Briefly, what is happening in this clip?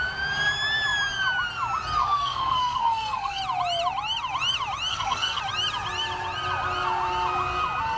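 Several fire truck sirens sounding at once and overlapping: slow wails rising and falling in pitch, with fast yelping sweeps mixed in.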